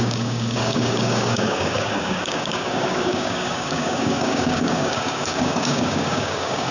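HO scale model train running on its track: a steady electric hum that stops about one and a half seconds in, then a running rumble with scattered sharp clicks of wheels and rail joints.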